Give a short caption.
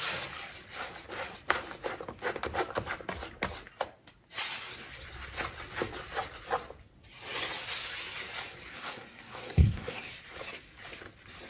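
Wire whisk beating flour into a batter of eggs, sugar and melted butter in a bamboo bowl: a steady scratchy swishing and scraping against the bowl, broken by a few short pauses.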